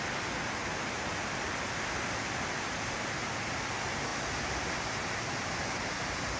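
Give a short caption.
Multi-tiered waterfall cascading over rock ledges: a steady, even rush of falling water.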